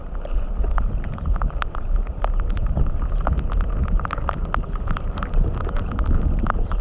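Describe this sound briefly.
Bicycle rolling along a wet gravel path: a steady rumble of wind on the microphone with many irregular clicks and rattles from the bike and tyres over the rough surface.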